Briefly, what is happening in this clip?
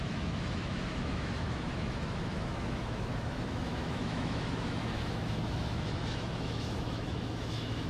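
John Deere STS combines running in a soybean field: steady engine and threshing noise.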